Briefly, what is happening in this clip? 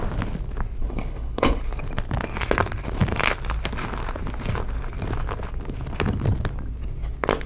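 Hard blocks of Xtraining gym chalk crushed and crumbled by hand: continuous gritty crunching and crackling as the chalk breaks into powder, with a few sharp snaps as harder pieces break.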